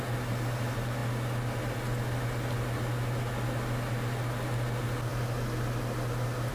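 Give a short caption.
A steady low hum with an even hiss over it, like a small fan or motor running, unchanging throughout.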